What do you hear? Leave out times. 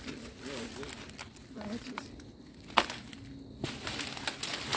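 Dry fallen leaves, twigs and bark rustling and crackling in irregular bursts as someone moves and climbs through brush onto a fallen tree trunk.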